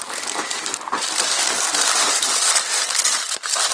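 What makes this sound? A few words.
aluminium foil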